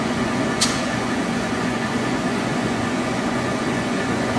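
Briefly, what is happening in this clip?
Steady hum of powered-up machinery, with a few even tones over a noisy drone.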